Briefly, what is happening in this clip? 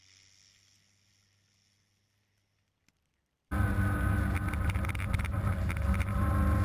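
Polaris RZR side-by-side's engine revving in a run of short clips, its pitch climbing and falling.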